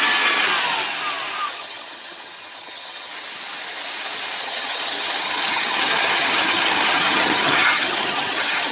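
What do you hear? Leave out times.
A 1971 Ford Thunderbird's V8 engine, which has a misfiring cylinder, running with the revs rising and falling.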